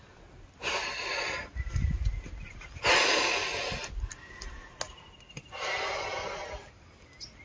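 A man breathing heavily, with four long noisy breaths about two to three seconds apart.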